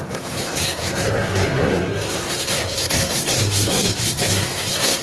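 A lime half rubbed back and forth over the scales of a whole giant gourami by a plastic-gloved hand: repeated scrubbing strokes, growing stronger in the second half.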